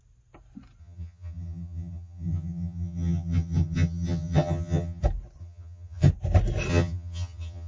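Stanley No. 9 1/4 cast-iron block plane cutting shavings off a figured maple board: a run of short, quick strokes a couple of seconds in, then one longer, louder stroke about six seconds in, followed by a few light clicks.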